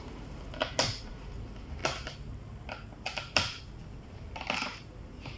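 Plastic clicks and short scrapes from hands working the battery and latches of a laptop's plastic underside: a dozen or so sharp clicks at irregular intervals, the loudest a little past the middle.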